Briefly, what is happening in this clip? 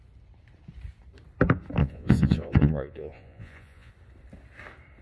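Cardboard box being torn open by hand: scattered rips and knocks of tape and cardboard.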